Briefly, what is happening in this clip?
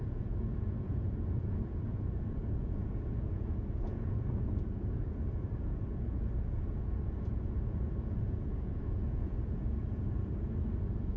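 Steady road and tyre noise with engine hum from a car cruising at highway speed, heard inside the cabin as an even low rumble.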